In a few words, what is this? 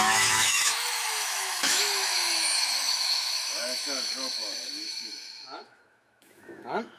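power saw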